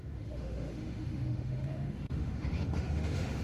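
Steady low rumble of a Honda car's engine and road noise heard from inside the cabin as it moves slowly in traffic, with faint voices in the background.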